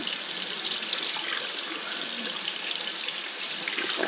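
Kitchen faucet running steadily, the stream splashing over an apple held under it and into a stainless steel sink.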